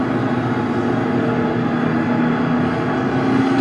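Steady drone of engines from the race's accompanying vehicles in the background of a live cycling broadcast, heard through a television speaker.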